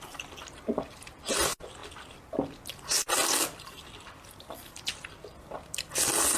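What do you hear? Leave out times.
A person slurping noodles and spicy noodle soup.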